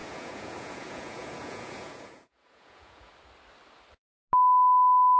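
Waterfall water crashing and splashing for about three seconds, then a fainter hiss, then a loud, steady test-tone beep lasting about a second: the bleep that goes with TV colour bars.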